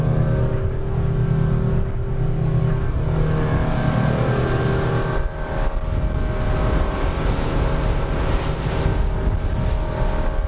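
A small fishing boat's motor running steadily at speed, with the rush of wind and water over the hull. At first it is heard from inside the pilothouse cabin; about five seconds in, the hiss of wind and spray grows louder.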